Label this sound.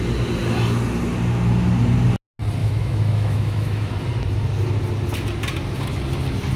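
engine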